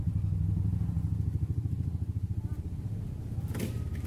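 A small engine running with a low, fast-pulsing rumble, loudest in the first couple of seconds and easing off after. A single sharp click comes near the end.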